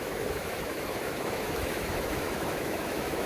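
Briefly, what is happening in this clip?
Steady rush of white water over the boulders of a fast, rocky mountain river.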